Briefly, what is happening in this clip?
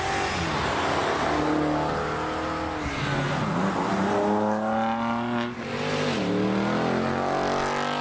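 Cars accelerating hard past, one after another, their engines revving up through the gears. Each pull climbs in pitch and drops back at the shift or as the car goes by.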